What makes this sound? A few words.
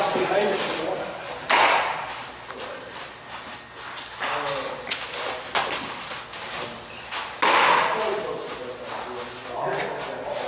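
baseball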